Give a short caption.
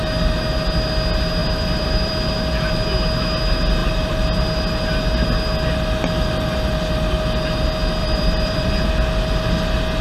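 Cabin noise of a 1980 Bell 206B3 JetRanger helicopter in steady flight, heard from inside the cabin. A constant high turbine whine from its Allison 250 turboshaft sits over a dense low rumble from the rotor and airflow.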